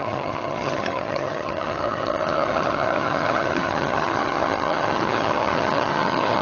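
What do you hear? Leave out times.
Electric dirt bike ridden over a dirt trail: the motor's whine rising and falling with speed over the rumble of the tyres on dirt.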